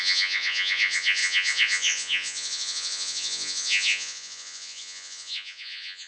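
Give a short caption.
Several songbirds chirping and singing fast trills of rapidly repeated notes.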